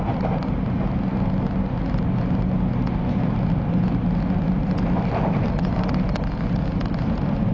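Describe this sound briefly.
Steady running noise of a local train at speed, heard from inside the carriage: a loud, even rumble of wheels on rails with a low hum underneath.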